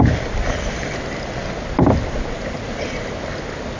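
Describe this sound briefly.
Five sharp knocks against a kayak's hull at uneven intervals.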